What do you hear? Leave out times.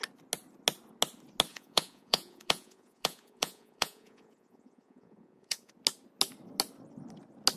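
Hammer blows driving plastic felling wedges into the back cut of an oak tree.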